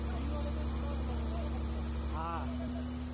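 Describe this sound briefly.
Mobile crane's diesel engine running steadily with a deep, even drone, while it hoists a metro coach.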